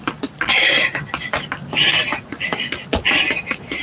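A woman breathing hard, with three short exhales about a second apart, over many quick light taps of her feet on an exercise mat during a fast-feet drill.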